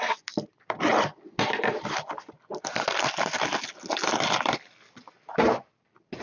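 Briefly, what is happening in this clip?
A small cardboard trading-card box being torn open and a foil-wrapped card pack ripped and crinkled.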